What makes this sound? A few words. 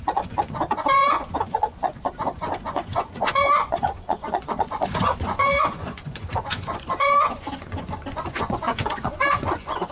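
chicken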